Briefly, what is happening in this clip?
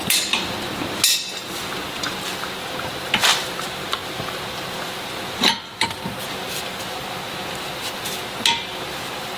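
Several scattered sharp metallic clinks and knocks as steel suspension parts are handled: the sway bar end link being worked toward its mounting hole on the strut bracket.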